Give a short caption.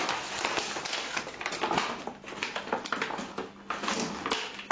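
A dog biting and crushing an empty plastic bottle.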